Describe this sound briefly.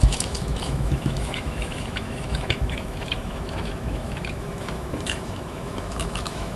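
A person biting into and chewing chicken, with many small clicks scattered throughout.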